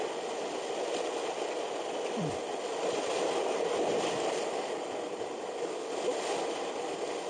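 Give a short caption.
Whitewater rapids rushing steadily around a kayak, heard through a helmet camera's microphone and played back at double speed, with scattered short knocks and splashes.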